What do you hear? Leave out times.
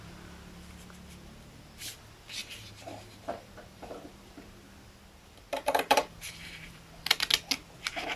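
Scissors cutting through a thin card paint-sample swatch: faint.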